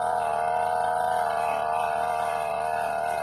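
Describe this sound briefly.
Backpack brush cutter engine running steadily under load, its pitch wavering with the throttle as it cuts through grass and weeds.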